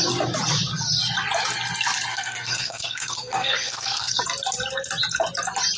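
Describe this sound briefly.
Small homemade tiered fountain running: thin streams of water falling from the upper tray into the basin, splashing and trickling steadily like a small waterfall.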